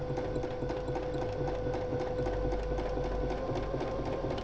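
Domestic sewing machine running steadily at speed, stitching free-motion straight stitch, a constant hum with rapid, even needle ticks.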